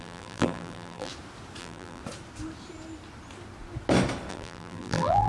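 A basketball striking the rim and backboard of a portable driveway hoop with a loud ringing bang about three and a half seconds in, after a single sharper knock about half a second in. Near the end a voice calls out in a long sliding exclamation.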